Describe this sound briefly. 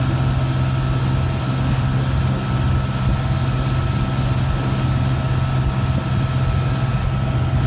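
Dive boat's engines running steadily at speed, a constant low drone, over the rush of water and wind.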